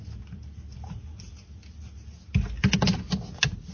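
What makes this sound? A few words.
airbag module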